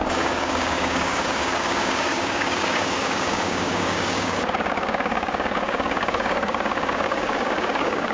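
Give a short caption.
HH-60M Black Hawk helicopter's rotor and engine noise, running steadily.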